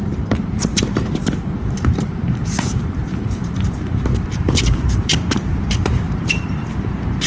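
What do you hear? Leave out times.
A tennis rally on a hard court. Sharp pops of the racket hitting the ball and the ball bouncing come at irregular intervals, with brief high shoe squeaks and footsteps in between, over a steady low rumble.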